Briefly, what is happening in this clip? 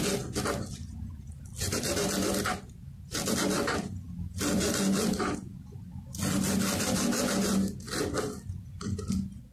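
Kitchen knife chopping fresh parsley on a wooden cutting board.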